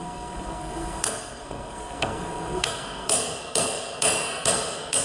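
Hammer blows on steel drill-chuck removal wedges, driving them between a Jacobs chuck and its taper arbor to break the taper apart: about eight sharp metallic strikes, each ringing briefly, coming faster toward the end. The taper is holding stubbornly tight under the blows.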